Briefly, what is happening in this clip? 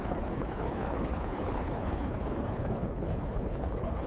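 Loud, steady wind rushing and buffeting over the microphone of a camera mounted on a hang glider in flight.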